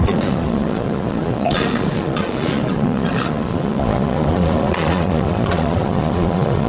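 Small clicks and rubbing of a plastic water bottle being handled and its cap twisted on, a few separate clicks over a steady low hum.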